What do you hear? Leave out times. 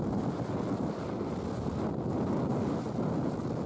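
Wind buffeting the microphone of a moving motorcycle.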